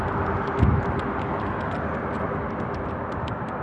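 Steady street traffic noise beside a busy road, with faint regular ticks about two or three a second from walking.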